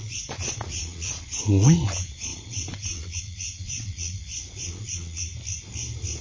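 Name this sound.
insects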